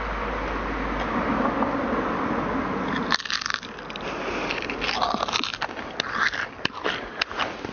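A steady rumbling noise, then from about three seconds in, loud crunching bites and chewing in quick irregular strokes: deliberately noisy, annoying eating.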